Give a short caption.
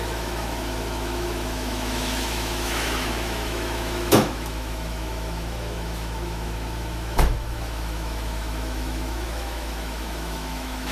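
A car engine idling with a steady hum, broken by a few sharp clacks while the hood is released and raised.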